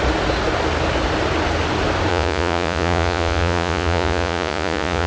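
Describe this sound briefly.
Steady background hiss and low hum from an open microphone.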